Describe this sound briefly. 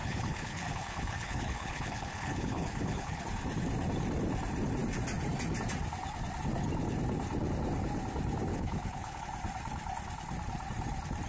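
Engine of a two-wheel walk-behind tractor running steadily under load, pulling a single-row potato harvester through the soil.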